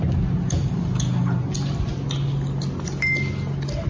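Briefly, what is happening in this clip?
A baby monkey eating off a spoon: small wet mouth sounds and light clicks.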